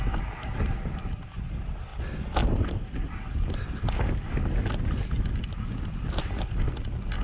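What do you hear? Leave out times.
Mountain bike ridden over rough singletrack: wind buffets the microphone over a steady tyre rumble, with frequent knocks and rattles from the bike as it hits bumps.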